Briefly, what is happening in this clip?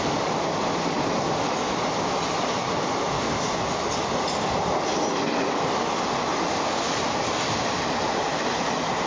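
Express train hauled by a WAP-7 electric locomotive passing.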